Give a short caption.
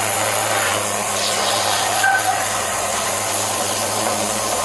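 Sandpaper rubbed by hand along a wooden pickaxe handle in quick back-and-forth strokes, a dry, repeating rasp.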